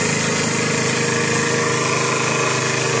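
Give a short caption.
Model two-cylinder double-acting marine steam engine running fast with a steady hiss and whine.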